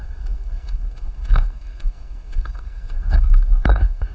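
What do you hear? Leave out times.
Handling noise on a GoPro Hero3 held on a pole: scattered clicks and knocks from gloved hands gripping and shifting the pole, over a steady low rumble.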